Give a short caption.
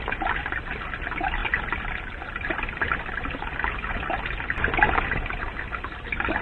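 Small brook trickling and splashing over stones: a faint, steady babble with many small irregular splashes.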